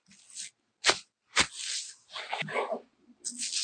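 Plastic cling film crinkling and rustling in short irregular bursts as it is handled and draped over dough, with a couple of sharp crackles about a second in.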